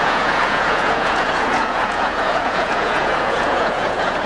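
A large theatre audience laughing, a steady wave of crowd laughter that holds without a break after a stand-up punchline.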